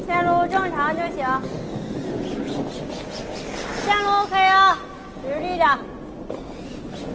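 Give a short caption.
A curling broom sweeping the ice in rapid, even strokes ahead of a sliding stone, under a steady rumble.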